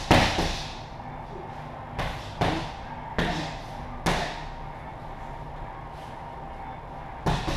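Punches and kicks smacking into Muay Thai pads, each strike echoing briefly: two at the start, four more spaced roughly half a second to a second apart, then a pause and a quick flurry near the end.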